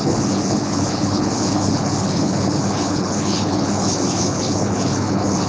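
A felt chalkboard duster scrubbing back and forth across a chalkboard, wiping off chalk in a steady run of strokes.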